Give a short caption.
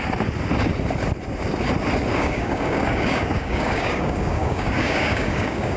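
Wind rushing over the microphone, mixed with a snowboard scraping and sliding over packed snow during a run.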